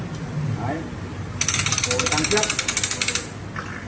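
Ratchet of a calving jack clicking rapidly as its handle is cranked, about one and a half seconds in and lasting nearly two seconds. The jack is tightening the calving rope on the calf, and the tension prompts the cow to push.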